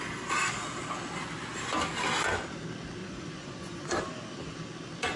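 About four light clicks and knocks of a metal grease pan being handled and slid back into place under a Philips Smoke-Less Indoor Grill's grate. The loudest knock comes about two and a half seconds in.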